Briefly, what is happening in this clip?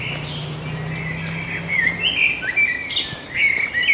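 Many birds chirping and twittering in quick, overlapping calls.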